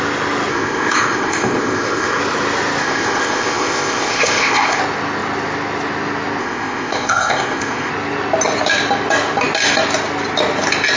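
Metal spoon scraping and knocking against a stainless-steel bowl as thick dal batter is emptied into a cooking pan. There is a single clink about a second in and a quick run of clinks and taps in the last few seconds.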